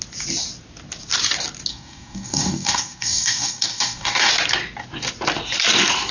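A square of origami paper being folded and creased by hand: irregular spurts of rustling and crinkling with sharp crackles, louder in the second half.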